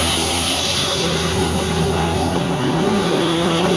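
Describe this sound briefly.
Cat 305.5E2 mini excavator's diesel engine running steadily under digging load.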